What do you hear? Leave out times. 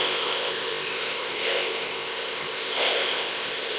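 Two sharp clicks.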